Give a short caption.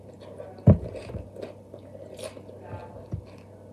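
Someone chewing raw green bell pepper pieces.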